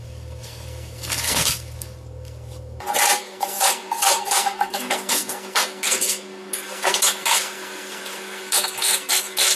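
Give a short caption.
Electric arc welding done in short bursts.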